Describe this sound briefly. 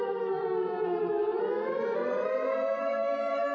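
A siren wailing steadily as a chord of several tones.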